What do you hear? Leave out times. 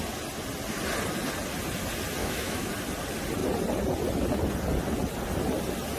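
Heavy surf breaking on a sandy beach.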